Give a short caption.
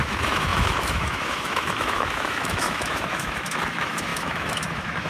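Air tyres of a four-wheeled plastic garden cart rolling over gravel: a steady crunching hiss that grows fainter as the cart moves away.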